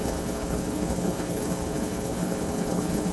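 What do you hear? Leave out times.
Steady low electrical hum with faint hiss and a thin high-pitched whine: background noise of the recording, with no other sound.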